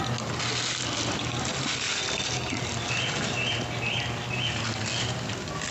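Cats chewing raw meat: scattered soft, wet clicks and smacks of chewing and tearing. A run of about five faint high chirps, roughly two a second, comes about halfway through.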